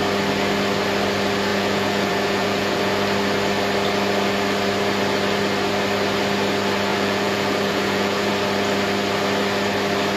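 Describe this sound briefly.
Steady electrical hum of several constant low tones over a faint even hiss: quiet room tone with no one speaking.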